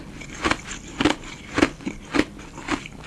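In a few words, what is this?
ice chewing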